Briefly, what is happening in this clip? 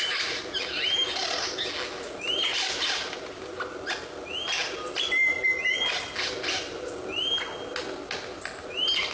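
Male lyrebird singing during its courtship display.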